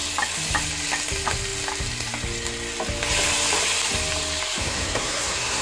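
Chopped onion sizzling in hot bacon fat in a pot, with a wooden spoon scraping and tapping the pot as it is stirred. The sizzle grows louder about two and a half seconds in.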